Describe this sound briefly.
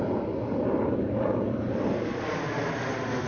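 BAE Hawk jets' turbofan engines.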